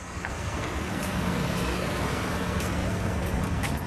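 Steady road traffic noise with a low hum, and a few faint clicks.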